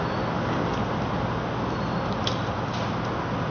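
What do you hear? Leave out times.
Steady background hum and hiss, with a few faint crackles of eggshell being peeled off a hard-boiled egg by hand.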